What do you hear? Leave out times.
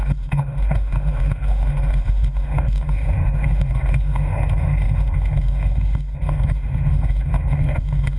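Steady rumble of wind on the microphone and rattle from riding a mountain bike over a rough dirt trail.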